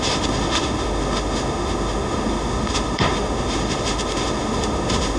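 Low room noise with a faint steady hum during a pause in the talk, broken by two sharp clicks: one right at the start and a louder one about three seconds in.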